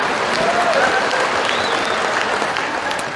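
Theatre audience applauding after a joke, the applause dying away toward the end.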